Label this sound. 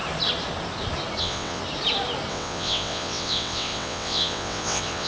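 bird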